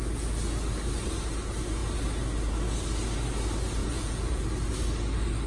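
Car climate-control blower running at full fan speed on the hot setting, air rushing steadily from the rear-seat vents as a low rumble.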